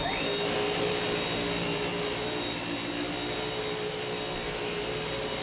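Dyson V8 Animal cordless stick vacuum switched on, its motor spinning up with a rising whine over the first half-second, then running steadily with a high whine as its floor head is pushed over carpet.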